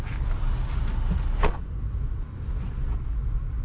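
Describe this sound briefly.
Taxi running, heard from inside its cabin: a steady low rumble of engine and road.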